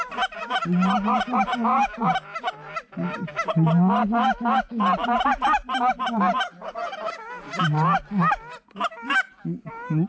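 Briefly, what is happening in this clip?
Loud, rapid Canada goose honks and clucks.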